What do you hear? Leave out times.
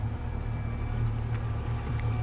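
Yamaha 100 hp outboard motor running at low speed, a steady low rumble.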